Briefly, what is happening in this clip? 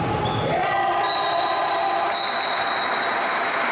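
Futsal game sounds in a large sports hall: players' indistinct shouts and calls, with the ball being struck and bouncing on the court, all echoing in the hall.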